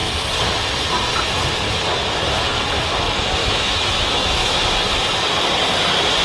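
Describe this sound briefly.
BR Standard Class 4MT steam locomotive No. 76017 drifting slowly in with its train, wheels rumbling over the rail joints, with a steady hiss of steam.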